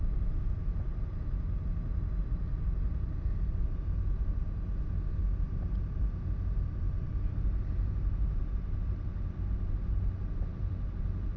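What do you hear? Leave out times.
Inside a moving car's cabin: the steady low rumble of the engine and the tyres running on a snowy, slushy road, with a faint steady high tone over it.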